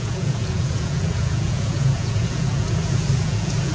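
Steady low rumble with a faint hiss behind it, unchanging and with no distinct events.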